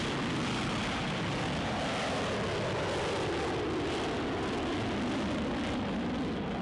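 Twin jet engines of an F-22 Raptor fighter at high power as it flies overhead: a loud, steady jet noise that cuts in suddenly about a third of half a second in.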